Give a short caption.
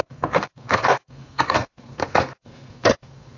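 Plastic bottles, jars, tubes and compacts being set down into clear plastic drawer organizers: many irregular clacks and taps.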